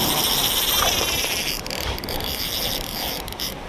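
Manic Tackle Liquid fly reel's ratchet buzzing hard as a freshly hooked trout pulls line, a long high-pitched whirr for almost two seconds, then shorter bursts as the fish is played.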